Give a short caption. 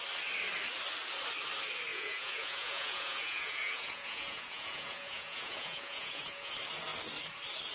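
Corded angle grinder cutting into the floor edge.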